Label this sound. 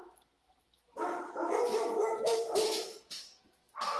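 dog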